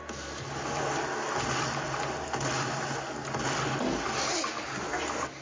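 Two-stroke chainsaw running, growing louder to a peak about three and a half seconds in, then stopping suddenly shortly before the end.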